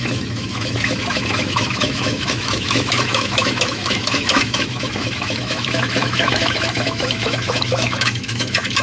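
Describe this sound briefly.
A thin ube and milk mixture being stirred continuously in a metal pot as it heats on the stove.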